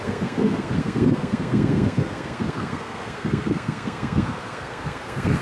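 Wind buffeting the microphone in uneven low gusts, with no siren tone to be heard.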